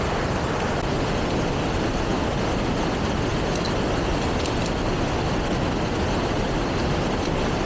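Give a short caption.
Steady rush of a shallow river flowing over rocks and rapids, with a few faint clicks on top.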